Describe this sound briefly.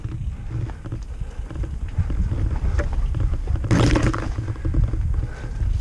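Mountain bike riding fast down a dirt singletrack: a steady low rumble of wind and tyres on the microphone, with the bike rattling and knocking over bumps in the trail.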